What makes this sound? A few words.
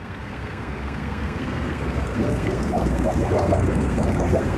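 rushing noise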